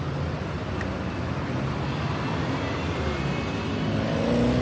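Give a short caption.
Street traffic heard from a moving bicycle, with a steady low rumble of wind on the chest-mounted camera's microphone.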